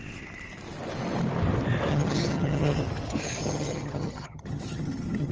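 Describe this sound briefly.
Strong wind gusting and buffeting the microphone.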